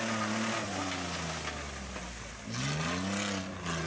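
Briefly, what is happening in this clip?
Lifted mud truck's engine revving as it drives through a mud bog.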